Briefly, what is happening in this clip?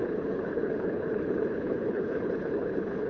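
Steady, muffled rush of river current heard underwater, an even noise without breaks or distinct events.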